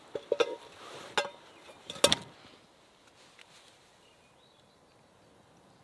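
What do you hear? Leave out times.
A few sharp knocks and clinks.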